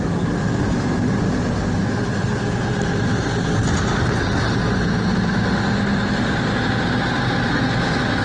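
Skoda 706RT six-cylinder diesel engine of a 1977 Jelcz 272MEX bus running steadily as the bus drives, heard from inside the cabin.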